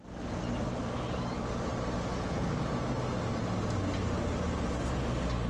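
Heavy diesel engines of earthmoving machinery running steadily, coming in from silence a moment after the start.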